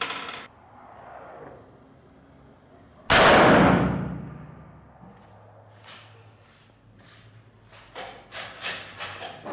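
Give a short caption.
Rifle shots on a range.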